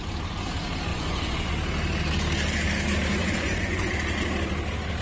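A truck engine idling steadily, a low even hum. A rushing hiss swells for a second or two in the middle.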